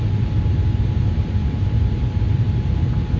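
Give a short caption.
Boeing 787-8 cabin noise: a steady low rumble with a thin, steady high whine from the wing flap drive as the flaps extend.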